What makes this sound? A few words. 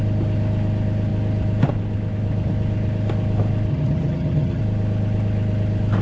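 engine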